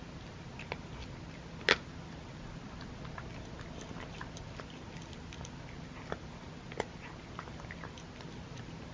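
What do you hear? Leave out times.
A cat crunching dry kibble from a bowl: scattered crisp crunches and small clicks.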